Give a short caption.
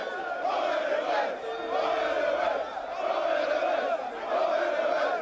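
Large crowd shouting and chanting.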